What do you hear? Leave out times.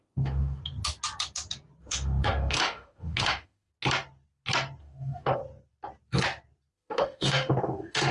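Toy cutting-play food being handled and cut.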